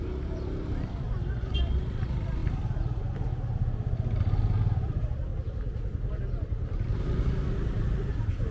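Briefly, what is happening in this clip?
Busy street ambience: small motorcycle and scooter engines running and passing, over a steady traffic rumble, with the voices of passers-by chatting.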